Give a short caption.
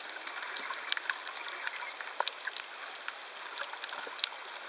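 Underwater sound over a shallow coral reef: a steady crackling hiss full of short sharp clicks, typical of snapping shrimp.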